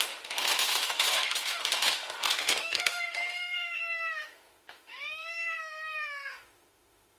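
A plastic kibble bag crinkling and rustling as it is handled, then a tabby cat giving two long meows, the second rising and then falling: a hungry cat begging for food.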